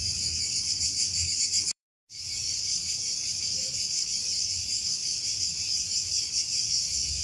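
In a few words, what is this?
insects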